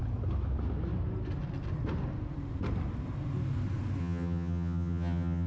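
Car engines running in street traffic, a steady low rumble, with a few short sharp sounds about one and a half, two and a half and four and a half seconds in.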